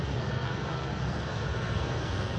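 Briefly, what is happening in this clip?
Several racing motorcycles lapping a circuit, their engines revving up and down in overlapping passes, the pitch rising and falling as they go through the curves.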